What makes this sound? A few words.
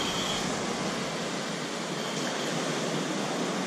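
ocean surf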